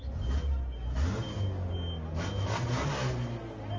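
A Volkswagen Santana's AP four-cylinder engine running just after a first-turn start, idling smoothly ('reloginho', like a clock) with a couple of light throttle blips.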